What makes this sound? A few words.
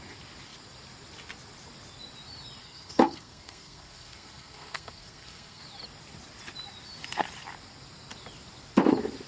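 chopping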